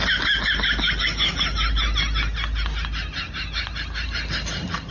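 A goat eating leaves greedily: quick, rhythmic crunching of fresh leaves, about five or six bites a second, getting gradually quieter.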